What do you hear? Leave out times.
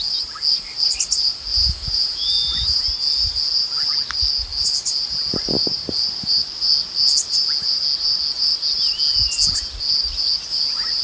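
Steady, high-pitched insect chorus of crickets trilling, with a few brief faint bird chirps and several low rumbles.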